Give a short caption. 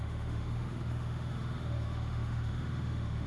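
2009 BMW K1300S motorcycle's inline four-cylinder engine idling steadily, with no revs.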